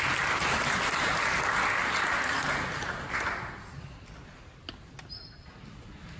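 Audience applauding, fading away about three and a half seconds in to a quiet hall with a few small clicks.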